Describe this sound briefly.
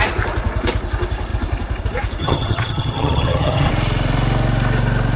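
Small motorcycle engine running steadily while riding along a dirt track.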